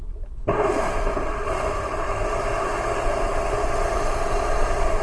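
Electric jet-drive pump of a DIY jet board running, a steady whine over rushing water as the jet blasts out of the directional nozzle. It comes in strongly about half a second in and then holds steady.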